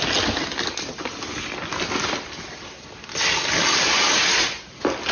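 Plastic mailer bag being handled, then crinkling loudly for about a second a little past halfway as it is pulled and torn open.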